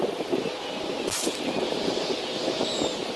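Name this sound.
rifle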